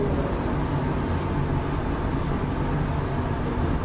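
Loud, steady low rumble with a faint hum, the running noise of a stove and kitchen equipment while a pot of spiced water heats toward the boil.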